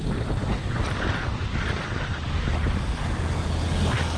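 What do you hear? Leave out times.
Wind buffeting an action camera's microphone on a moving bicycle.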